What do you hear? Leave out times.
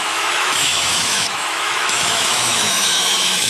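Angle grinder running under load, its disc cutting into an iron door frame with a loud, steady grinding.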